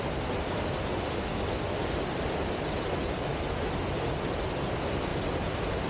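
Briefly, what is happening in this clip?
Dry Falls, a high waterfall on the Cullasaja River, pouring in heavy flow: a steady, unbroken rush of falling water.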